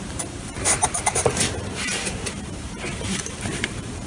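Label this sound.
pencil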